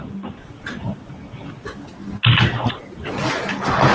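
A man clears his throat loudly once about two and a half seconds in, and a longer noisy throat-clearing starts near the end. Before that there is faint scattered clicking at a computer.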